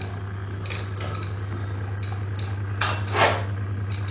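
Geiger counter clicking irregularly, about two or three clicks a second, as it is held to a cat's thyroid, which is radioactive from I-131 radioiodine treatment. A brief louder noise comes about three seconds in.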